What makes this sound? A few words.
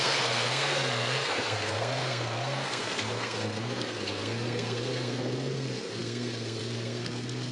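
4x4 engine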